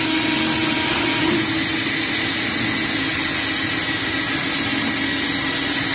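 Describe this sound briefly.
Aluminium ladder riveting machine running: a steady, loud mechanical hum and hiss with a held low tone.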